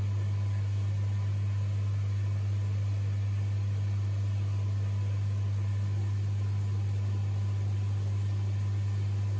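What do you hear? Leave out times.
Beko ECOWMB81445LW washing machine's drain pump humming steadily as it pumps the wash water out: one constant low hum, unchanging in level.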